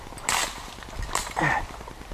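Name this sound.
brush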